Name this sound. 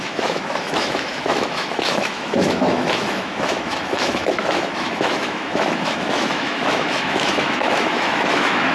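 footsteps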